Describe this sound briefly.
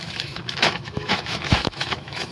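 Potting mix of soil and dung scooped with a metal scoop from a plastic tub and packed into a polythene nursery bag: rustling plastic, scraping and crackling of loose soil.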